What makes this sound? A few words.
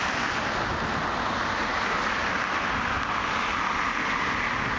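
traffic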